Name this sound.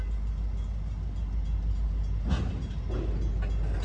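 freight train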